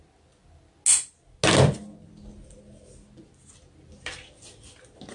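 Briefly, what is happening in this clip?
Craft supplies being handled and set down on a tabletop: a few sharp knocks and clicks.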